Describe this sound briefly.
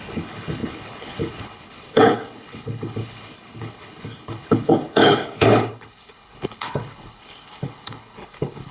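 Kitchen handling sounds: a few sharp clinks and knocks.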